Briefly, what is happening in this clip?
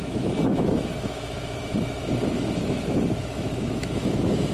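A steady engine-like hum holding several even tones.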